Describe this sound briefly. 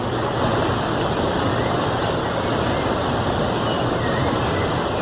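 A steady, high-pitched chorus of insects buzzing without a break, over the low even rushing of the river.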